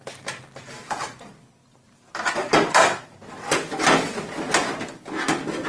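Repeated knocks and scrapes of a metal dent-repair rod being worked inside a car trunk lid against its inner bracing. They are faint at first, then louder and sharper from about two seconds in.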